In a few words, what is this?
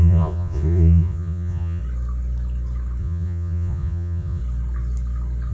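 lock pick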